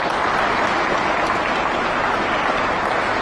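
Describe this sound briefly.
Audience applauding: many hands clapping at once. It starts suddenly, holds steady.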